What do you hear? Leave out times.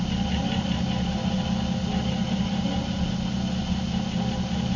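Belt grinder motor running steadily.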